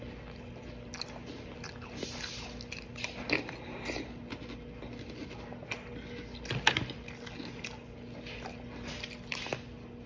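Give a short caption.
Close-up chewing of a mouthful of Cap'n Crunch cereal in milk: a long run of irregular crisp crunches and wet mouth sounds.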